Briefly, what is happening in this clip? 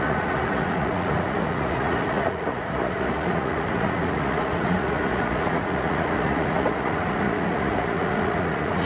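Kintetsu 6200-series electric commuter train running, heard from on board: a steady rumble of wheels on rail and running-gear noise with faint drifting tones.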